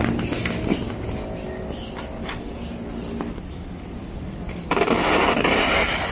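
Precision craft knife scoring along the paper backing of a vinyl wrap sticker: a scratchy scraping hiss lasting about two seconds near the end, which cuts off sharply. Before it come a few seconds of light handling clicks and paper rustles.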